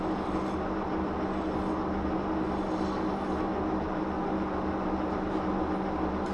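Monarch CY engine lathe running steadily with a constant geared hum, while a hand file is drawn over the spinning threaded rod to deburr the thread crests. Two short metallic clinks near the end.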